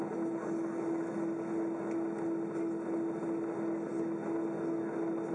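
Cabin noise of an Airbus A320 on the ground: its jet engines and the airflow running as a loud, steady drone with a constant hum.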